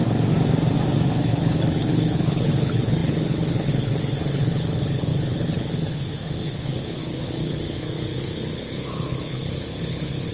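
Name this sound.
motor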